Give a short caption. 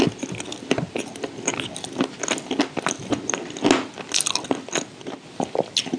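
A person biting and chewing crunchy pieces of chalk coated in wet grey clay: irregular sharp crunches.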